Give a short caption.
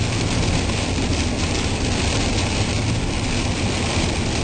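Steady rushing noise of heavy rain and wind in a night thunderstorm, with a constant low rumble underneath.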